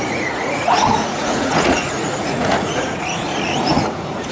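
Radio-controlled short course trucks racing, their electric motors whining high and rising and falling in pitch as they accelerate and slow. Several sharp knocks sound through it.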